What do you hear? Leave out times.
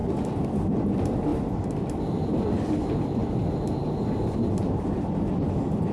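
KiHa 40 diesel railcar running along the line, heard from inside the car. Its diesel engine and wheels on the rails make a steady running noise, with scattered clicks from the rail joints.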